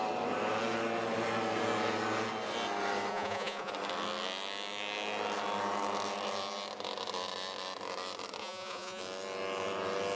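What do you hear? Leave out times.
Several racing snowmobiles' two-stroke engines running at high revs together, their pitch rising and falling as the sleds accelerate through the turns and pass.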